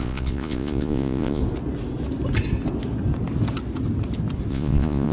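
Golden snub-nosed monkey eating berries: irregular sharp chewing and smacking clicks over steady low background noise.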